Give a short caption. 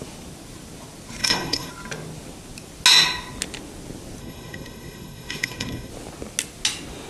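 Scattered metallic clinks and clanks of a wrench and steel parts being handled.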